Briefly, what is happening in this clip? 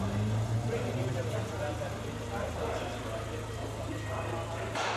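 Subaru Outback's boxer engine running at idle.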